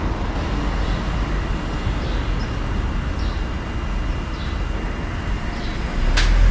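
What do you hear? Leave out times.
Car driving through town traffic: steady road and engine rumble.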